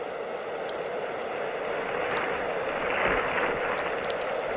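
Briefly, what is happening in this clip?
A steady rushing noise, like running water, with scattered faint crackles, growing slightly louder.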